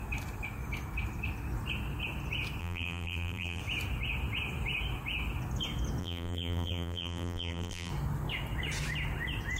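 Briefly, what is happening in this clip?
Birds chirping in repeated runs of rapid high notes.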